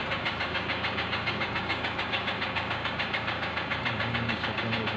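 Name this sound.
diesel engine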